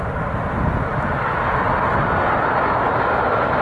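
Jet engines of a twin-engine airliner on final approach: a steady rushing whine that grows louder as the plane nears, over wind rumbling on the microphone.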